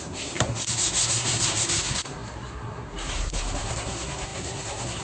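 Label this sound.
leatherworking tools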